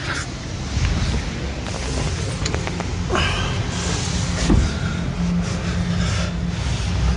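Camera handling and movement noise over a steady low workshop hum, with a single sharp knock about four and a half seconds in.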